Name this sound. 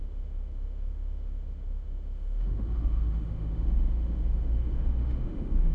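vehicle engine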